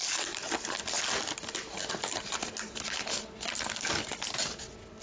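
Foil wrapper of a Topps Heritage baseball card pack being torn open and crinkled as the cards are pulled out. It makes a dense crackling that dies away near the end.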